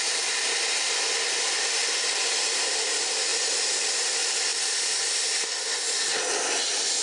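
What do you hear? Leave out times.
Plasma cutter (Longevity Innovator 255i) cutting through a steel wheel rim: a loud, steady hiss with a buzzing edge.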